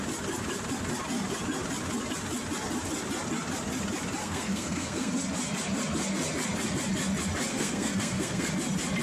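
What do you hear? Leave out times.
Jaw crusher running steadily, its drive and jaws making a constant mechanical din as it crushes oxidized quartz ore.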